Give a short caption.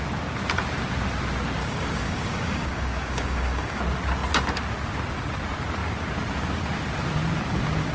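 Steady rain falling, with scattered sharp clicks and knocks as a plastic lunch box's latches and lid and dishes are handled on a metal camp table.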